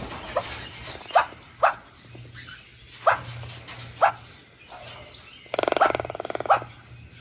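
Keel-billed toucan calling: a series of short, sharp croaking notes spaced about half a second to a second and a half apart, with a longer rasping, rattling croak at the start and another about five and a half seconds in.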